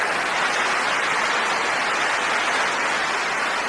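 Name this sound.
applause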